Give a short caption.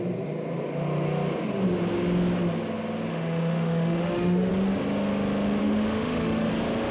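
Chevy 327 small-block V8 crate engine making a pull under load on an engine dyno.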